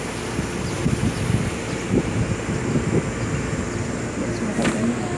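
A boat's motor running with a steady drone while wind rumbles on the microphone; a sharp click comes near the end.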